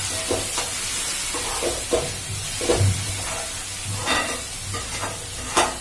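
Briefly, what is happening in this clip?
Chopped tomatoes frying in hot oil with onion and garlic.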